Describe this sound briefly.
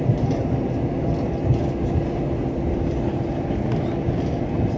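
Airbus A321 cabin noise while taxiing: a steady low rumble of the engines at idle and the airframe, with a few steady hums and occasional light clicks.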